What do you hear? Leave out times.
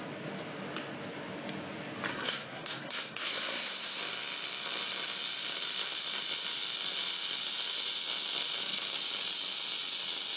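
MIG welder arc running beads on a steel exhaust straight pipe.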